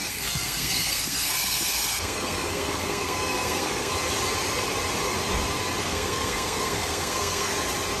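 A car-wash vacuum hose hisses as it sucks at a car's interior. About two seconds in it gives way to the steady mechanical rumble and hiss of a car-mat cleaning machine working on a floor mat.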